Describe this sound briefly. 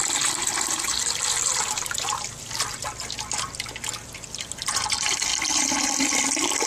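A gallon jug of water is poured by hand into the empty tank of a 1970 American Standard Cadet toilet, splashing.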